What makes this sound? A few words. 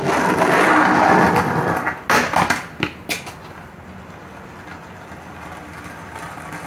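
skateboard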